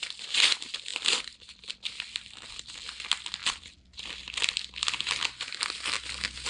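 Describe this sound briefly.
A paper-faced, bubble-lined padded mailer (Mail Lite envelope) being torn open and handled.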